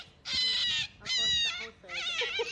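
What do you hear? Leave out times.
Small poodle puppy squealing and yelping over and over in high, wavering cries, some drawn out and some short.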